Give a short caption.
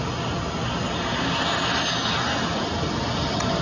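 Boeing 737-800's CFM56-7B jet engines rushing as the airliner touches down and rolls out.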